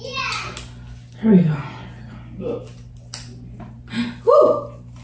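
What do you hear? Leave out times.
Crab shell being cracked and picked apart by hand: a run of short, sharp clicks and snaps. Brief wordless vocal sounds and mouth noises come in between.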